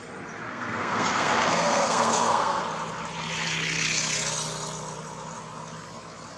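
Engine noise of something passing, with a steady low hum, swelling to its loudest around one and a half to two and a half seconds in and fading away over the following seconds.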